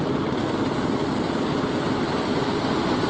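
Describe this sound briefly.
Engines of outrigger fishing boats running steadily and hard as the boats push through breaking waves, exhaust smoking, over the wash of the surf.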